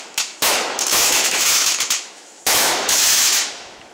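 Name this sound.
fireworks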